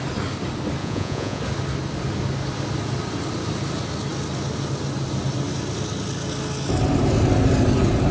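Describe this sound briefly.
Loaded coal hopper cars rolling past on the rails.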